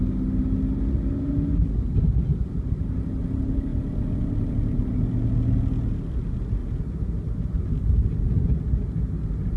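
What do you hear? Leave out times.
Car running on town streets, heard from inside the cabin: a steady engine and tyre rumble.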